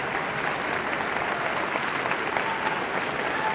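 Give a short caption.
A large audience applauding steadily, a dense patter of many hands clapping, with a few voices calling out over it.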